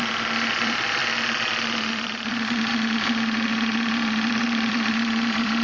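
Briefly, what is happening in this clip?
Graupner 5000 model steam engine running steadily under load, driving a small pond pump: a steady hum with hiss over it, and water from the pump's hose gushing into a plastic bucket.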